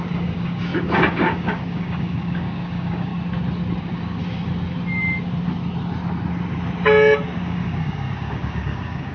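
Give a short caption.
XCMG XE215C excavator's diesel engine running steadily as the machine works.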